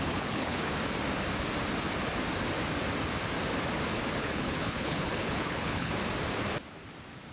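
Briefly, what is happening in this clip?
Swollen, muddy floodwater rushing through a river in spate, a steady dense noise of fast turbulent water.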